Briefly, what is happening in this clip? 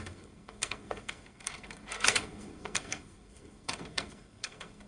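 Irregular sharp plastic clicks and knocks as a comb busbar is pushed onto the terminals of a row of DIN-rail circuit breakers by hand.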